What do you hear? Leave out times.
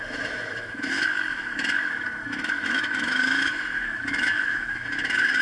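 Yamaha DT 180's two-stroke single-cylinder engine running under way off-road, its revs rising and falling.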